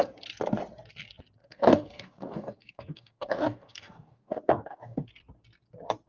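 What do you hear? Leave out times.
Cardboard trading-card boxes being torn open and shifted about on a table, and the foil card packs inside pulled out and set down. The result is an irregular run of tearing, scraping and crinkling noises, broken by short pauses.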